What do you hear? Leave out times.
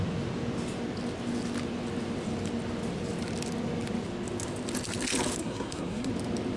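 White burger wrapping paper crinkling and rustling in several bursts as a burger is wrapped, over a steady kitchen hum.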